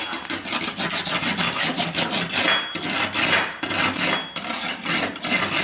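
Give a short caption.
Hand wire brush scrubbed rapidly back and forth over a brass braze bead on steel plate, scraping off the glassy coating left by brazing.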